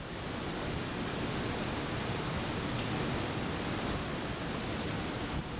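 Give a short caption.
Steady rushing noise of heavy typhoon rain and wind.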